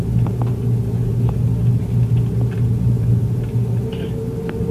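Cabin noise of a jet airliner taxiing with its engines at idle: a steady low hum over rumble, joined by a steady whine about four seconds in.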